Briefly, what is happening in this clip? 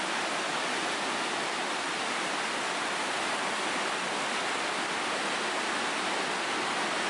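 Stream rushing through white-water rapids.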